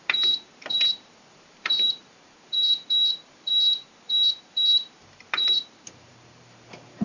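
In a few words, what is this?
air fryer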